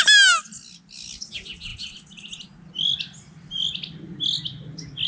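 Homemade wooden rubber-band quail call blown loudly as a quick run of high notes that each fall in pitch, lasting under a second. Then faint short calls from distant birds, which the caller takes for quail answering the call.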